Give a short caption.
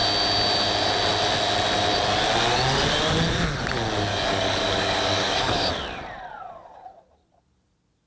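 V303 Seeker quadcopter's four motors and propellers start suddenly and run at a steady high whine, heard right up close without the craft taking off.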